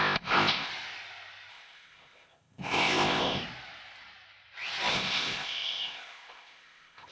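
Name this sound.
power tool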